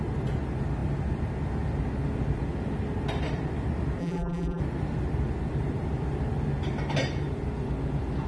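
Steady low drone and hum of a ship's engines while the vessel is under way, with two short clicks about three and six and a half seconds in.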